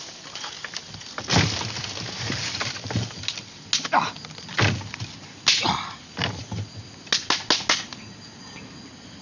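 Dry branches being pulled, dragged and broken by hand and foot onto a pile: rustling and scraping with irregular sharp snaps, the loudest about five and a half seconds in and a quick run of four cracks soon after, then it settles to quiet outdoor background.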